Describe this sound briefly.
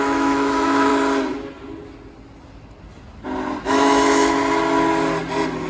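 Union Pacific Big Boy 4014's steam whistle sounding a chord of several notes in two long blasts, a short one and a final long blast, the grade-crossing signal pattern.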